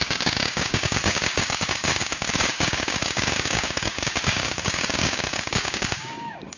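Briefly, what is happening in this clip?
Ground firework fountain spraying crackling stars.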